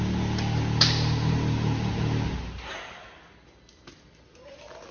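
A side-by-side UTV's electric winch motor runs with a steady mechanical drone, working again after repair, and then stops abruptly about two and a half seconds in. A sharp click sounds about a second in.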